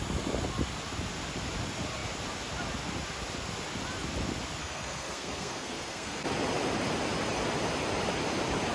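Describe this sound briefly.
Steady rushing of a fast mountain stream and the white-water river below a waterfall.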